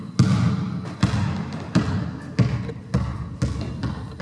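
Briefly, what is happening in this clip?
A ball bouncing on a wooden sports hall floor, each bounce echoing in the hall; the bounces come quicker and fainter as the ball settles.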